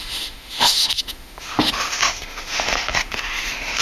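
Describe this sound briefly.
Cardboard shipping box being torn open by hand along its perforated tear strip: irregular ripping and scraping of cardboard, with clicks and knocks from handling the box.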